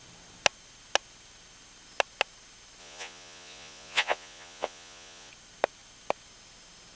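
About ten sharp, short clicks at irregular intervals over a steady background hiss.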